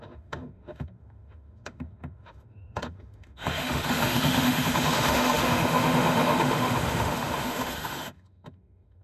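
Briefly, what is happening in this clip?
Black+Decker cordless drill with a long screwdriver bit, backing a screw out of a subwoofer port's flange. A few clicks and taps as the bit is set.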